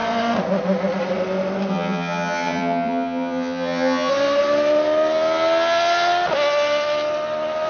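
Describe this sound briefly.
Ferrari Formula 1 car's engine revving hard as it accelerates through the gears: a high, rising scream that drops sharply at each upshift and climbs again, over and over.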